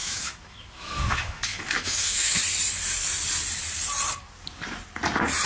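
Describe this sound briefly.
Aerosol spray-paint can hissing in bursts.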